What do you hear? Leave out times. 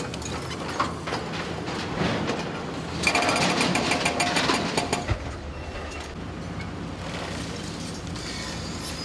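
A hydraulic excavator's diesel engine runs steadily while its demolition crusher jaws bite into reinforced concrete beams, grinding and cracking the concrete.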